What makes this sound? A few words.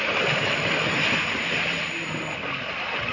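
water splashing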